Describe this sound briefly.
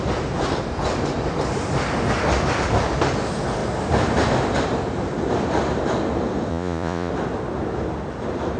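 New York City subway train passing, with runs of wheel clicks over the rail joints.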